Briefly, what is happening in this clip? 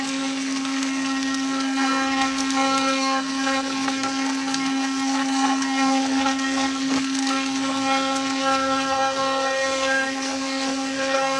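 12-volt handheld in-car vacuum cleaner running, its motor giving a steady whine at an unchanging pitch over a hiss of suction, as the nozzle is worked across the car's carpet and floor mat.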